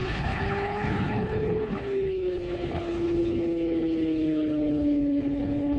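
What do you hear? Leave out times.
600-class superbike engine at race pace, heard onboard over steady wind rush.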